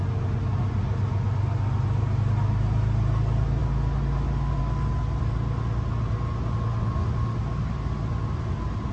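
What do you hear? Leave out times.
Volvo B9TL double-decker bus running, heard from inside the bus.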